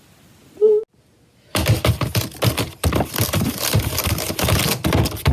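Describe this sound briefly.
Fast, hard typing on an HP laptop keyboard.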